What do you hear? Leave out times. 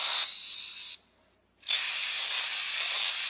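Two devices running the Talking Carl app repeating each other's playback in a loop, each pass pitched up and garbled into harsh, hissy noise.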